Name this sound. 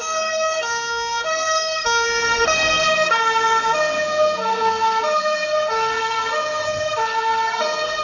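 fire truck siren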